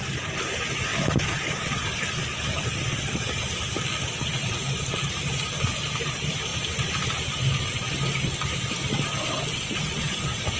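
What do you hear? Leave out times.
Steady rushing of water into the pond.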